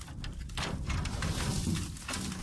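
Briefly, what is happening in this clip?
Water streaming and dripping off a net fish trap as it is hauled out and emptied into a boat, with live fish flapping and knocking against the hull.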